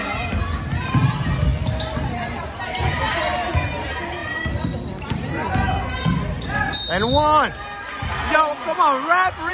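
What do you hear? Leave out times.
Basketball dribbled on a hardwood gym floor during play.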